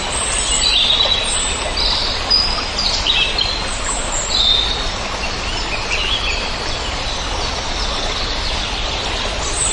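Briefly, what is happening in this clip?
Fish fillets frying in butter in a nonstick pan: a steady faint sizzle with irregular spitting pops.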